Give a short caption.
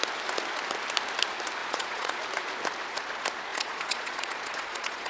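Audience applauding.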